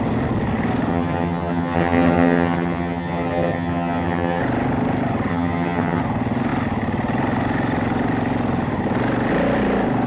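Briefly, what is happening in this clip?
Enduro motorcycle engine running under way on a dirt trail, loud and close as heard from a camera on the bike, its pitch shifting a little with the throttle.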